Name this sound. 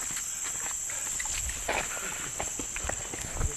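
footsteps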